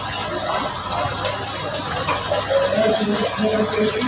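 Steady sizzling hiss of an onion-and-tomato masala frying in oil in a wok on a gas stove.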